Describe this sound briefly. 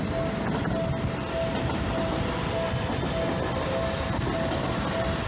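Seibu 20000 series electric commuter trains running: the traction motor whine rises in pitch as a train moves off, over wheel-on-rail running noise.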